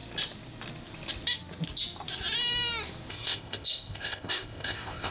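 Domestic cat chattering: quick runs of short chirps and clicks, with one longer call that rises and falls in pitch about halfway through.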